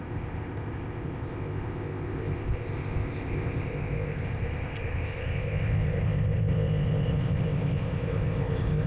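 Class 66 diesel locomotive's two-stroke V12 engine heard approaching from down the line: a steady low drone with a few held tones, growing louder about halfway through.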